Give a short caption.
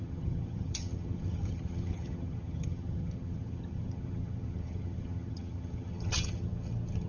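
Steel chisel scraping and chipping thick rust scale off an iron hammer head.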